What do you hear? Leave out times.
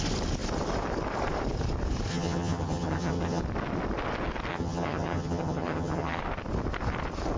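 Case 930 Comfort King tractor engine running as the tractor drives slowly and pulls away, with heavy wind buffeting on the microphone.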